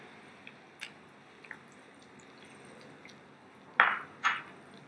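Wooden spatula stirring vegetables through a thin, watery sauce in a pan: a few faint clicks, then two short wet swishes about four seconds in and a soft knock near the end.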